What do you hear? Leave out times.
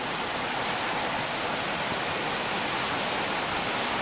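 Steady rain in a thunderstorm, an even hiss that does not let up.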